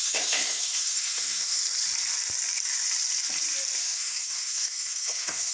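Boiled potato chunks frying in hot oil in a nonstick kadai: a steady high sizzle, with a few soft knocks of a spatula as they are stirred.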